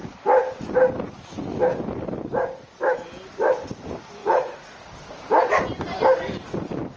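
Dogs barking, a dozen or so short barks at irregular intervals.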